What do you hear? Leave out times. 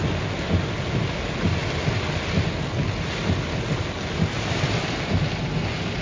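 Heavy rain beating on a moving car's roof and windshield, heard from inside the cabin as a loud, steady rushing noise with small, irregular surges.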